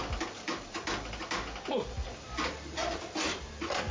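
Repeated sharp knocks and clicks, about two to three a second and unevenly spaced, from a stuck oven door on a gas cooker being banged and forced by hand to get it open.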